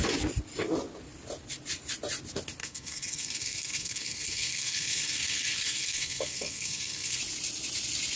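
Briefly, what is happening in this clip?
Small hand-crafting sounds on a workbench.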